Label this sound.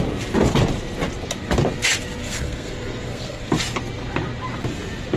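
handling noise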